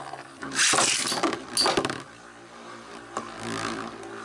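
Two Beyblade Legends spinning tops, Ray Gil 125RSF and Cyclone Herculeo 105F, with metal wheels, spinning in a clear plastic stadium. They clash and scrape loudly about a second and two seconds in, then settle into a steadier spinning whir, with another sharp clash near the end.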